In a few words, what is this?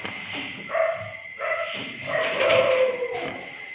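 animal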